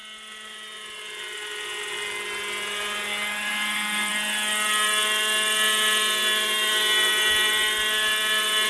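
Hirobo Shuttle radio-controlled model helicopter in flight, its two-stroke glow engine and rotors running at a steady high pitch that shifts slightly. The sound grows steadily louder over the first half as the helicopter comes closer.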